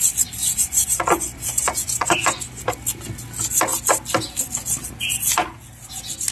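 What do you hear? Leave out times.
A toothbrush scrubbing around a motorcycle's front chain sprocket and its shaft nut.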